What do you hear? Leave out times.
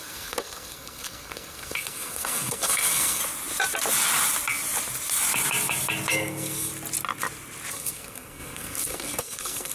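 Steel cleaver chopping a skinned snake into segments on a wooden chopping block.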